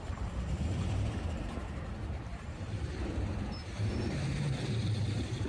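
Road traffic passing: a steady low rumble of car and truck engines and tyres, growing louder about three and a half seconds in.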